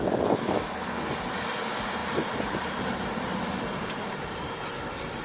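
Heavy machinery's diesel engine running with a steady drone, with brief voices in the first second.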